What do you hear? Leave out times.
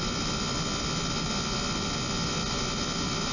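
Ultrasonic tank rig running with its small motor-driven pump: a steady mechanical whir and hiss with several constant high whines.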